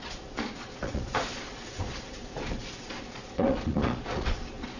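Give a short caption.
Irregular handling noises: taps and knocks on a wooden tabletop with bursts of rustling, as loose flax seeds are set out and spread by hand.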